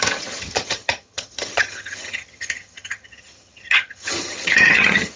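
Small steel tooling, an ER collet and an end mill, being handled by hand: a run of light clicks and clinks, then a louder scraping rustle about four and a half seconds in.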